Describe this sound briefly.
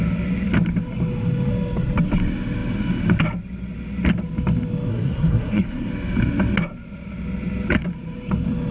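John Deere 1025R compact tractor's three-cylinder diesel engine running steadily under way, with frequent sharp knocks and rattles as the sod-pushing attachment moves along.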